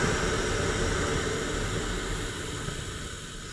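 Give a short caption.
Jetboil canister stove's gas burner hissing steadily under a steaming pot.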